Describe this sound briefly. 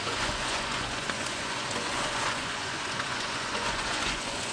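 Chopped vegetables and curry paste sizzling as they fry in a pot, stirred with a wooden spatula.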